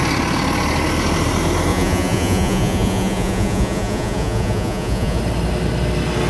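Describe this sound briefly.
Volvo FM 400 tipper truck's diesel engine running as the truck drives past on the road, its engine note rising and falling, with motorbikes and scooters passing.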